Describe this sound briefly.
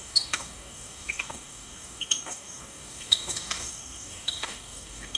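Outdoor wildlife ambience.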